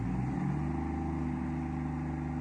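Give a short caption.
Dingo K9-4 mini loader's 27 hp Yanmar diesel engine starting.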